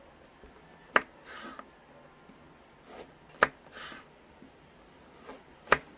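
Kitchen knife slicing through a raw carrot and knocking on a wooden chopping board, three slow, sharp knocks about two seconds apart. Each knock is followed by a short scraping rustle.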